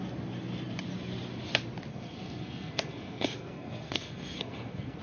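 A few short, sharp clicks and taps, the loudest about one and a half seconds in, over a low steady background hum.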